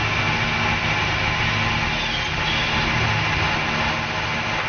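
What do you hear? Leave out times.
Band sawmill machinery running steadily, a low hum under a higher whine, with the saw not cutting.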